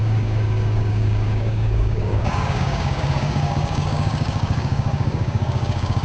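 Lamborghini Veneno's V12 engine running at low speed as the car rolls slowly, a steady low burble that pulses evenly. The sound changes abruptly about two and a half seconds in, where the recording cuts to another pass of the car.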